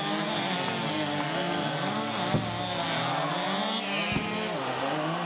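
Several chainsaws running hard at once in a felling race, their engine pitches wavering up and down as they cut. Two sharp knocks break through, about two and a half seconds in and again near the end.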